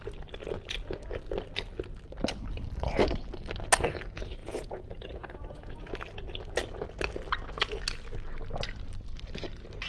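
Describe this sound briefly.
Close-miked eating.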